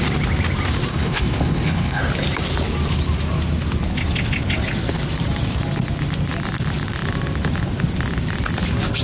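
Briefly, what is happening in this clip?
Small fire of dry twigs crackling as it catches, with scattered sharp snaps and pops.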